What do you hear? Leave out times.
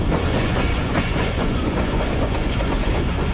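Passenger train running at speed: steady rumble and clickety-clack of the coach wheels on the rails, as the train crosses a railway bridge.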